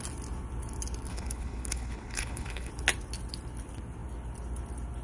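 Ice glaze on shrub leaves crackling and snapping as a hand bends and handles the leaves: a handful of sharp, crunchy clicks, the loudest about three seconds in, over a steady low rumble.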